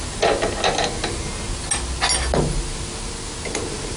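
Light metallic clicks and clinks of steel spacer rings being fitted onto a spindle moulder's spindle, about half a dozen spread over a few seconds. The loudest is a duller knock about two and a half seconds in.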